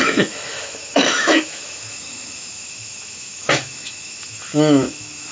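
A man coughing: a hard cough at the start and another about a second in, then a short voiced grunt near the end, over steady high-pitched insect trilling. A single sharp click a little past the middle.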